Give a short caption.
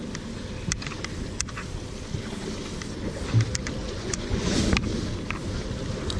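Wind on the microphone and sea water around a small boat, a steady low rumble, with a few sharp clicks and knocks scattered through it.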